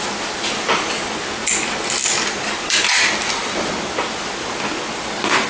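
A few separate, fairly faint clicks and short scrapes of a snap-off utility knife and a cardboard box, as the knife is set to the box's seal. The loudest click comes about two and a half seconds in and another near the end.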